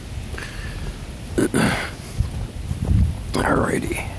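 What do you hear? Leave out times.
A man's short, wordless vocal sounds, three brief mutters, with a few soft footsteps on pavement.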